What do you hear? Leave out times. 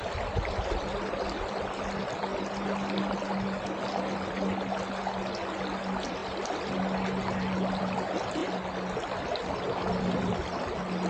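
Shallow river water running over rocks and gravel, a steady babble.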